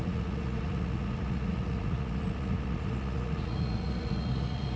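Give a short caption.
JCB JS145WT wheeled excavator's diesel engine running steadily while the boom and bucket move slowly.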